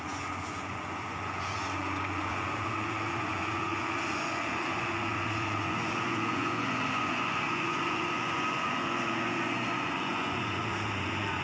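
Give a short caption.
Diesel tanker truck's engine running under load as it crawls through deep mud, getting louder as it comes close. A low steady note shifts pitch a few times.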